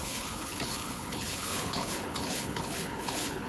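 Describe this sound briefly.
Noodles sizzling in a wok over a high flame while a steel ladle stirs and scrapes them, with frequent clinks of the ladle against the wok.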